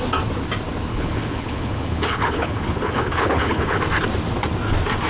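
Handling and movement noise, with two sharp clicks just under half a second in, then scattered rustling, footsteps and light knocks.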